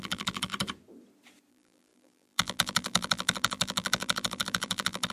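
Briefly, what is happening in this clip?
Gazzew Boba U4 62g silent tactile keyboard switches.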